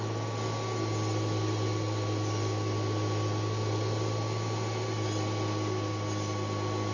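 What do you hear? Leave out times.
Kirby Legend II upright vacuum cleaner running steadily on carpet: a loud, even motor noise with a low hum and a steady high tone.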